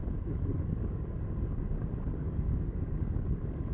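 Cruiser motorcycle under way at a steady road speed: the engine running under a steady low drone of wind and road noise.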